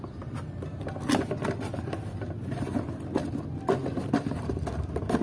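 Cardboard toy box being opened by hand: scattered taps, scrapes and rustles as the flaps are pulled open.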